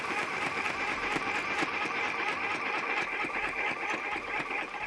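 A Multi-Stitch mini sewing machine runs steadily, stitching through four layers of denim with a fast, even mechanical clatter.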